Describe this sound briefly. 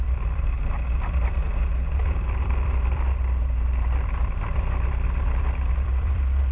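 Racing kart's single-cylinder four-stroke Briggs & Stratton LO206 engine, heard onboard at racing speed.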